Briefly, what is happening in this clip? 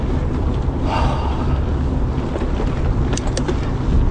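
Wind buffeting the microphone of a harness-mounted action camera on a moving mountain bike, a steady low rumble.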